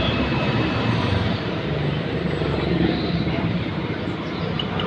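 A small engine running steadily with a low hum.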